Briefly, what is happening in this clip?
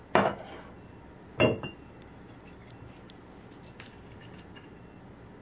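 Stainless-steel bar tools (jigger, shaker tin and strainer) knocking as they are picked up and set down on a kitchen counter: two sharp clanks.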